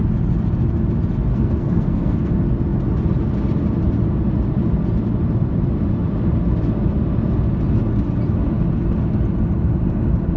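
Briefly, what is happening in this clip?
Airbus A330-300 jet engines at takeoff thrust, heard from inside the cabin over the wing. A loud, steady noise with a low hum continues through the takeoff roll, liftoff and initial climb.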